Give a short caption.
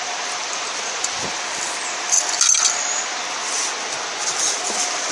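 Rushing water of the river below a hydroelectric dam.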